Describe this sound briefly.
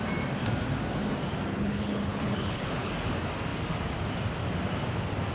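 Steady background rumble and hiss of road traffic, reaching an open-air elevated station concourse.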